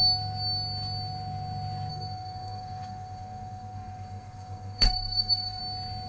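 A 741 Hz solfeggio tuning fork struck twice, about five and a half seconds apart. Each strike is a sharp tap followed by a long, slowly fading pure ringing tone with a faint high overtone.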